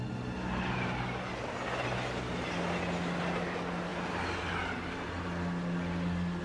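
Dark, tense drama score with low held notes. Over it, a rushing noise swells about half a second in, with faint falling pitches, and fades over the next few seconds.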